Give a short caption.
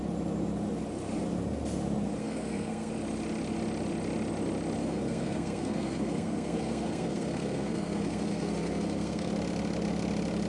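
Cummins ISL diesel engine of a 2002 New Flyer D40i Invero transit bus idling steadily.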